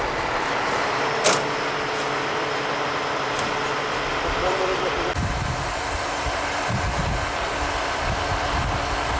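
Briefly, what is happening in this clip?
A heavy recovery truck's diesel engine running steadily, with wind gusting on the microphone and voices in the background.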